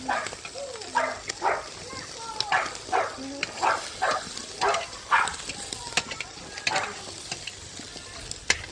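Pork belly skewers and chicken drumsticks sizzling on a charcoal barbecue grill, with scattered sharp pops and crackles. Faint voices come through in the background.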